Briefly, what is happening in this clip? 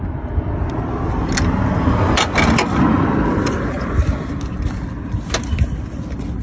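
Metal hand tool clicking and clinking on the coil pack and its bolts on top of a Saab 9-3 engine during spark plug work.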